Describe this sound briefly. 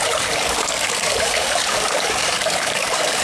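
Pump-fed water trickling steadily over stones into a garden pond, a light continuous splashing at low flow.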